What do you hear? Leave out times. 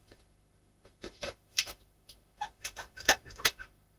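Scattered clicks and light knocks from handling a caulking gun and a black steel stove-pipe section at a wood stove.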